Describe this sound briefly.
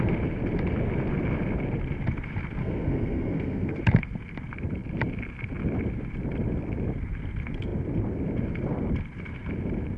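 Mountain bike being ridden on a dirt trail: wind buffets the microphone while the tyres run over the ground and the bike rattles and clicks over bumps.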